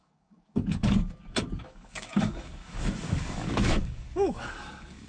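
Knocks and thuds in a van cab with rustling in between, as someone handles the van door and moves about inside; the loudest knock comes about three and a half seconds in. A short pitched sound rising and falling follows it.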